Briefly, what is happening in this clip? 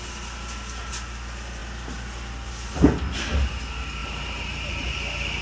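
Electric commuter train standing at a station, with a low steady hum.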